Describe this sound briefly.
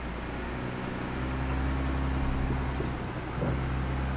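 Jeep Gladiator's V6 engine running at low revs as the truck crawls over rock ledges, with occasional clicks and crunches of its big tyres on the rock.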